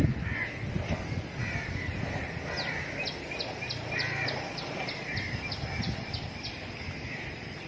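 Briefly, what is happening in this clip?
Many birds chirping and calling in short, quickly repeated notes.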